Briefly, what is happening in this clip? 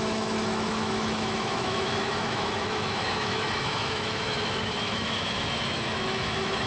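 CLAAS Lexion 780 TT combine harvester running under load while cutting and threshing sorghum: a steady, dense mechanical din from its engine, header and threshing system.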